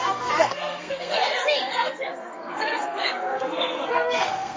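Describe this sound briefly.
Overlapping chatter of several young girls' voices talking at once, no words clear.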